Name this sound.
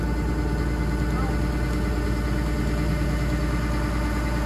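combine harvester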